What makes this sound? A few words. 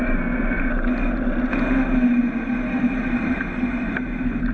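bicycle ride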